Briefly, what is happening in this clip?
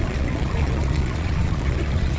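Steady trickle and splash of water flowing into a koi pond.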